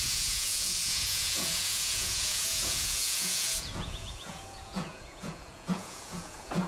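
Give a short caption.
Steam locomotive venting steam from its cylinder drain cocks.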